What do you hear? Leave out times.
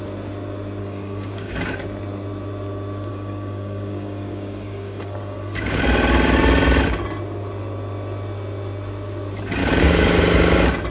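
Industrial sewing machine hemming a lining: a steady low motor hum.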